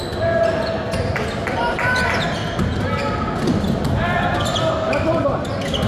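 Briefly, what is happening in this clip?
A basketball game in a gym: the ball is dribbled on the court with repeated sharp bounces, under indistinct shouting from players and spectators, all echoing in the large hall.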